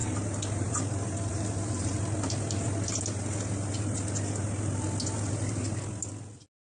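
Yeast donuts frying in oil in a kadhai on low heat: a steady sizzle with scattered sharp crackles over a low hum. It cuts off abruptly near the end.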